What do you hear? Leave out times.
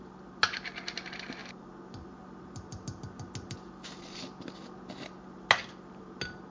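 Clicks, taps and short rattles of plastic supplement tubs, lids and a scoop as powder is spooned into a glass of water.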